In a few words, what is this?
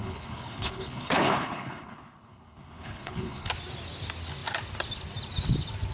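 rifle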